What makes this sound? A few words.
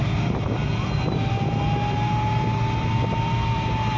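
siren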